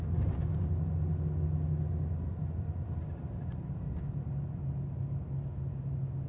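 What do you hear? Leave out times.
Cummins ISL9 diesel engine of a NABI 40-foot transit bus, heard from the rear seats while the bus drives.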